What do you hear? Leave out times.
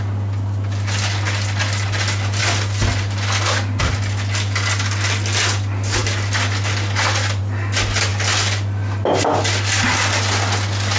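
Wooden rolling pin rolled back and forth over dough sandwiched in baking paper, the paper crackling and rustling with each stroke.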